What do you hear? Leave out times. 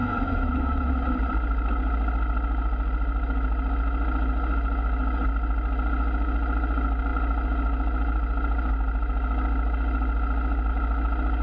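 Sport ATV engine idling steadily.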